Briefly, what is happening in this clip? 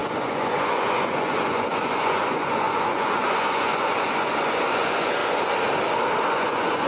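Turbofan engines of a Boeing 737 cargo jet running on the runway.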